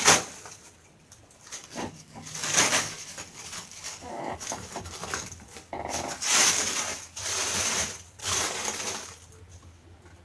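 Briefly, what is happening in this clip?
Clear plastic wrapping crinkling and rustling in irregular bursts as it is pulled off a replica title belt.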